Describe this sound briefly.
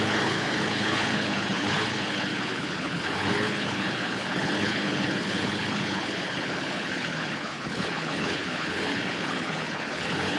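Propel Daytona scooter engine running while parked, its pitch and level shifting slightly as it is revved a little.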